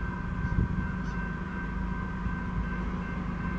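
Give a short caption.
Railroad crossing warning bell ringing steadily as the crossing signal activates, with low thumps of wind buffeting the microphone.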